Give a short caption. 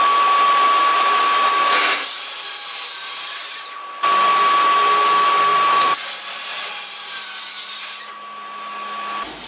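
Track saw running and cutting wooden boards on its guide rail.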